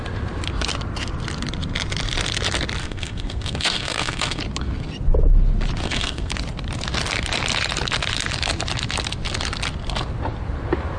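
Crinkling and rustling of plastic being handled, with scattered sharp cracks, loudest twice and with a pair of sharp cracks a little under 4 s in. It fades near the end.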